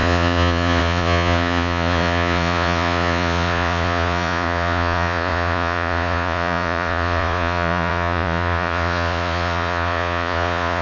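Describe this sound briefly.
Embraer 195-E2's Pratt & Whitney PW1900G geared turbofan engines running at low taxi power.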